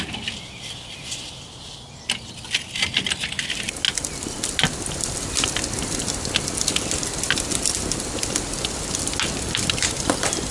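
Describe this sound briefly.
Split firewood logs knocked together and set down in a fire pit, giving sharp wooden knocks.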